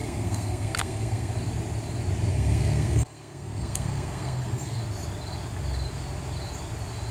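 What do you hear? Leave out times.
Insects chirping in a fast, steady pulsing trill over a low outdoor rumble.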